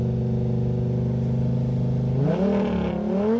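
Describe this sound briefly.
Alfa Romeo TZ3 Stradale's Viper-derived V10 idling, blipped several times.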